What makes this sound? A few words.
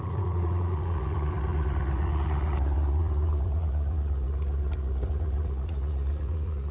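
car engine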